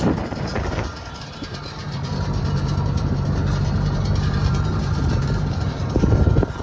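A motor vehicle's engine running at a steady pitch, settling in about two seconds in, with a couple of louder knocks near the end.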